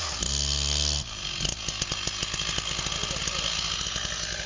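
Two-stroke chainsaw revving up to full throttle with its bar in the felling back cut, held there for under a second, then dropping back to a rapid idle about a second in and idling steadily.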